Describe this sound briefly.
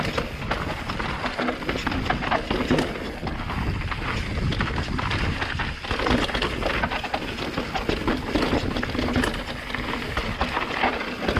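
Santa Cruz Megatower mountain bike descending a rough trail at speed: tyres crunching over rocks and dirt, with constant chain and frame rattle and many short knocks. Wind buffets the helmet or chest camera's microphone throughout.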